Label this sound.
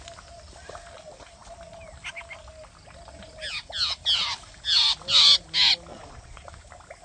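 bird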